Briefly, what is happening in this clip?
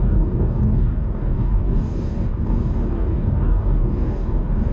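Inside the cabin of a 2007 Audi A3 Sportback: the 1.6 FSI four-cylinder engine running and tyres rumbling over a rough, patched road.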